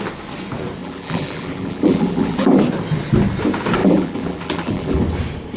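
People shuffling into place in a room, with a couple of short wordless voice sounds about two and a half and three and a half seconds in.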